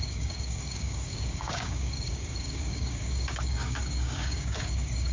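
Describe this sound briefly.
Crickets chirping steadily in a fast, even pulse, with a low steady rumble beneath. Now and then a short clink or knock of containers and cookware being handled on a wooden table.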